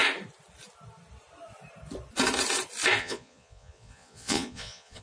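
Kitchen knife slicing a halved red onion, the blade knocking on a hard surface with each cut: about five crisp cuts spaced unevenly.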